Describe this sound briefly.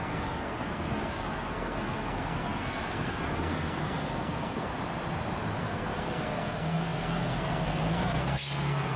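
Steady road traffic of cars, taxis and buses passing on a wide city avenue.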